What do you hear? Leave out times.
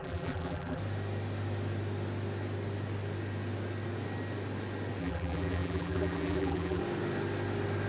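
Steam turbine-generator set running at speed.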